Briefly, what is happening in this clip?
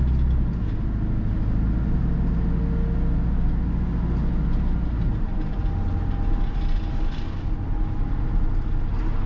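Hino Poncho minibus's four-cylinder diesel engine heard from inside the cabin, idling steadily while stopped.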